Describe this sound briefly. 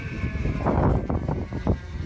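Super Tigre G90 two-stroke glow engine with a tuned pipe, driving a model aerobatic plane high overhead: a thin, steady, high-pitched whine. Gusts of wind rumble on the phone's microphone.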